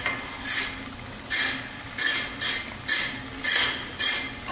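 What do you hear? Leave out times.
A pointed hand tool scraping across brownstone reproduction mortar in repeated rasping strokes, scoring chisel-cut texture and lines into the surface.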